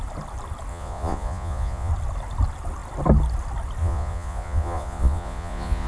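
Shallow stream water flowing past a camera held underwater: a muffled low rumble with gurgles and scattered ticks and knocks, the loudest a gurgle about three and a half seconds in.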